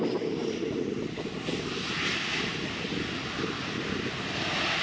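Boeing 737-900ER's twin jet engines at high power as the airliner speeds along the runway: a steady low rumble with a hissing upper layer that builds from about two seconds in and is loudest near the end.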